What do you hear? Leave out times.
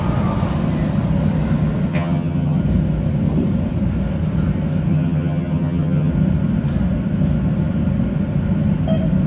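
ThyssenKrupp elevator car travelling, a steady low rumble and hum.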